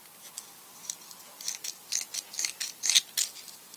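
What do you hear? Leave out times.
Scissors snipping through a knot of tangled wool yarn: a scattering of quiet, short, sharp snips and clicks, some in quick clusters.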